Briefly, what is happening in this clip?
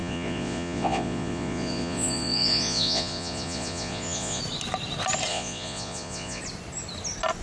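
Kitchen knife chopping green chillies on a wooden cutting board.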